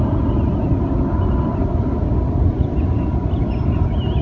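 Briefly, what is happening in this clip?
Steady low rumble of distant road traffic.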